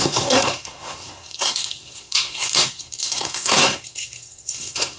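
Cardboard toy box and plastic packaging rustling and scraping in uneven strokes as a hand digs inside to pull out a loose accessory piece. The loudest scrape comes near the end.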